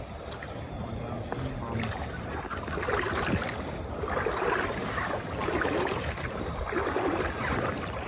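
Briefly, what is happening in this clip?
River water splashing and sloshing in irregular bursts around anglers wading and landing a hooked trout.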